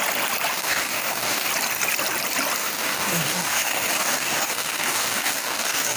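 Shallow rocky river flowing over and between stones, a steady rushing trickle without a break.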